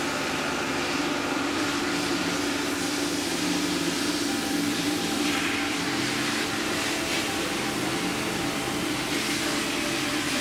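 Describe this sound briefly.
Pressure washer running steadily: a constant motor-and-pump hum under the hiss of its water jet.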